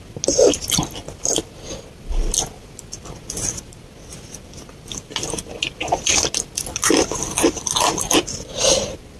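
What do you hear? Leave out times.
Loud, close-up chewing and crunching of chilli Manchurian fries in sauce and salted potato chips, in irregular bites with sharp clicks scattered throughout.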